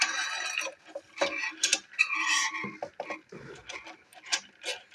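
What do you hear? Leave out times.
Small clicks, taps and rattles of a plastic toy train engine being taken apart by hand and with a screwdriver.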